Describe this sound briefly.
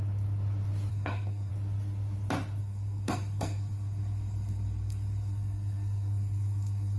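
A clay pot of soup bubbling at a simmer, over a steady low hum.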